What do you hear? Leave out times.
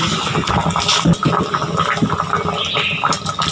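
Metal spoon mixing cooked rice and toor dal in a vessel.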